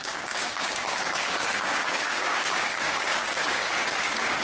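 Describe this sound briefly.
Audience applauding.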